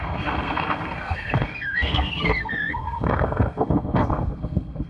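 Motorboat running under way: a steady engine rumble mixed with water churning and slapping along the hull.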